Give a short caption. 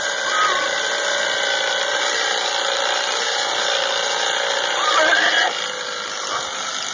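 Electric shearing handpiece running steadily as it clips the fleece from an alpaca's neck and head.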